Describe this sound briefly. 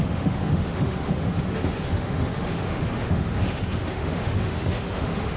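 Steady rushing airflow and engine noise inside an Airbus A321 cockpit on final approach.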